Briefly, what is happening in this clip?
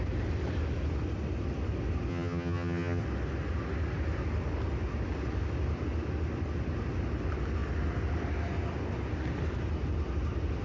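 Minnesota Commercial diesel-electric locomotive idling while the train stands stopped: a steady, low rumble that neither rises nor falls.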